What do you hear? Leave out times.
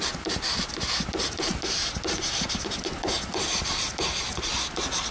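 Stylus writing by hand on a tablet: faint scratching strokes with frequent small taps as the pen tip lifts and lands between letters.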